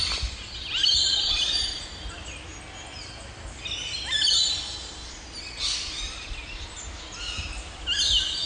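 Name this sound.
animal call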